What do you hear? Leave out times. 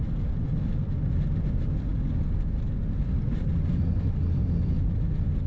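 Steady road noise of a vehicle driving at highway speed: a low rumble of engine and tyres.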